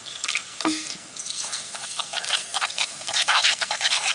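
A little water trickles from a bottle into flour, then a single sharp knock with a brief ring about a second in. After that comes quick, irregular scraping and rubbing as bannock dough is stirred in a metal camp pot.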